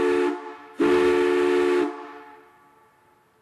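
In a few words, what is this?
chime whistle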